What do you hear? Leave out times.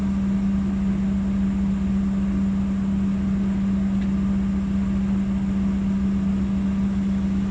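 Steady machine hum holding one constant low tone.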